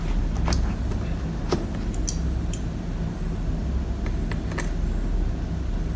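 Scattered light clicks and taps from handling a tablet's cardboard box on a desk and laying a stylus pen on top of it, over a steady low room hum.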